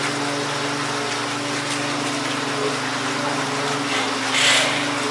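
Twisted doughnuts frying in a large pan of hot oil, a steady sizzle over a constant machine hum. A brief click comes just after the start, and the hiss swells briefly about four and a half seconds in.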